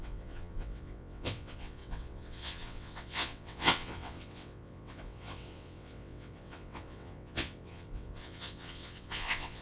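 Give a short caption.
Hockey trading cards flipped through and slid against one another by hand, with a string of short crinkly rustles of card and plastic sleeve.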